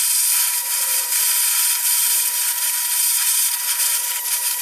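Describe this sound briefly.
Gas welding torch flame hissing steadily while brazing rod is melted into the cracks of a cast-iron lathe tailstock.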